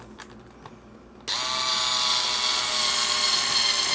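Small cordless electric screwdriver starting up about one and a half seconds in and running steadily, driving a screw into the leather saddle; its pitch rises briefly as it spins up, then holds. A few light handling clicks come before it.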